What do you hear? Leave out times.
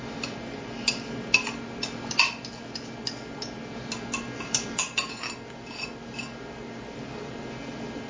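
A metal knife scraping and tapping against the inside of a glass mixing bowl, knocking crumb topping out.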